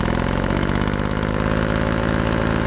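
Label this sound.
engine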